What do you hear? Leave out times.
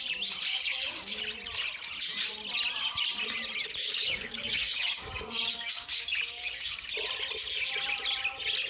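A flock of budgerigars chattering nonstop, a dense overlapping mix of warbles, chirps and squawks with no pause.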